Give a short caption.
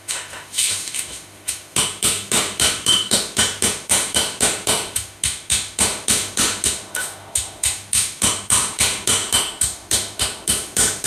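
A stone pestle pounding buni berries in a stone mortar (Indonesian ulekan and cobek).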